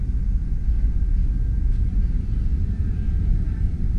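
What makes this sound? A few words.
rumble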